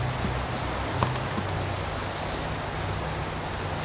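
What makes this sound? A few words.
dripping water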